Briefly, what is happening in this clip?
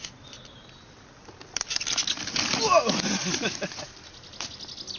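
Skateboard wheels rolling and grinding over a rough dirt and gravel track.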